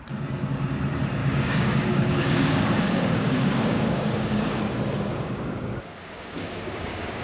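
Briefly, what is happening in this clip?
Electric locomotive passing close by on the tracks.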